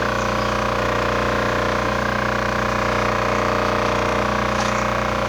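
A steady hum made of many even tones, with light water splashing near the end from a hand moving through a tub of water.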